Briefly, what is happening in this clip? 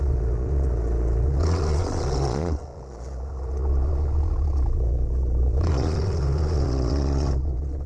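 Alfa Romeo Giulia QV's 2.9-litre twin-turbo V6 heard at its stock exhaust tailpipes while driving, the revs rising and dropping several times.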